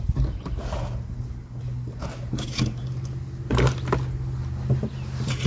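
Handling noises: a few scattered clicks and knocks of objects being picked up and worked, over a steady low hum.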